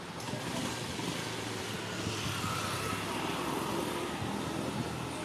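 A motor vehicle engine running steadily, with a sharp knock right at the start.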